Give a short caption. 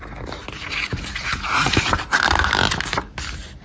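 A page of a picture book being turned by hand.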